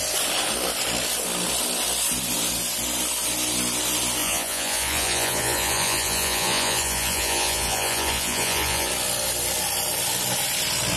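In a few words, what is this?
machine motor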